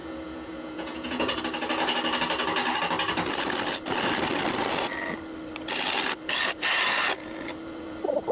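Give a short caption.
Wood lathe spinning a lopsided blank of walnut pieces and blue epoxy, its motor giving a steady hum.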